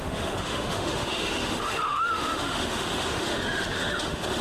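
Black Cat go-kart's small engine running steadily as the kart drives over a bumpy dirt and grass track, with a continuous rumble and rattle.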